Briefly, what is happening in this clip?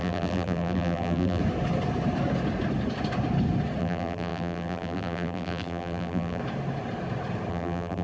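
Steady rumble of subway trains on an elevated track.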